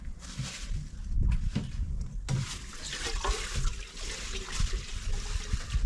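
Water pouring from a plastic jerrycan into a kettle, starting about two seconds in and running steadily, over dull low thumps.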